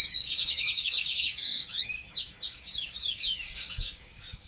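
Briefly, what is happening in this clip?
Songbirds singing in fast, repeated chirping trills, loud and in phrases with short breaks.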